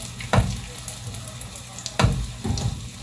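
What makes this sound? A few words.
frying food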